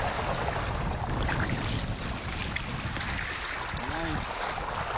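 Wind buffeting the microphone over the steady rush and splash of water along a sailing kayak's hull. A brief rising-and-falling call, like a distant voice, comes about four seconds in.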